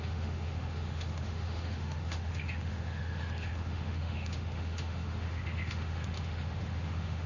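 Outdoor ambience: a steady low rumble under scattered small clicks, with brief bird chirps about two and a half seconds in and again around five and a half seconds in.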